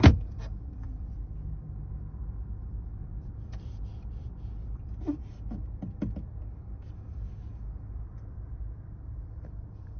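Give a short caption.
Stiff paper crinkling as a new car's window sticker is handled and folded.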